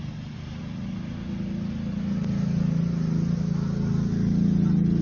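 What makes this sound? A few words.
ATV engine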